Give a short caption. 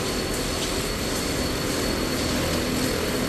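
Steady low rumble of busy public-space ambience with a faint murmur of voices, as pedestrians stream out of a metro station exit, plus a thin steady high-pitched whine throughout.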